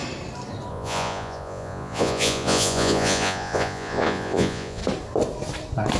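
Footsteps walking along a paved side path: quiet at first, then a run of short steps, about three a second, from about two seconds in.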